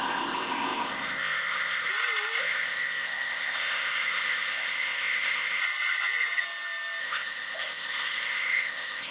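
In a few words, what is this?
metal lathe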